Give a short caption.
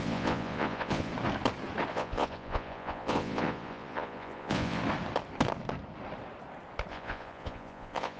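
Aerial fireworks display: an irregular string of sharp bangs from bursting shells, coming in quick clusters, with crackle and a low rumble between the reports.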